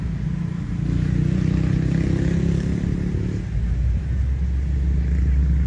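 Motor vehicle engine running under a steady low rumble; a higher engine tone joins about half a second in and stops short of three and a half seconds in.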